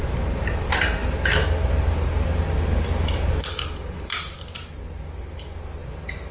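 Cooked lobster shell cracking and snapping as it is pulled apart by hand: a couple of sharp cracks, then a cluster of crackling and eating sounds at the mouth about three and a half to four and a half seconds in. A low steady hum underneath stops about three and a half seconds in.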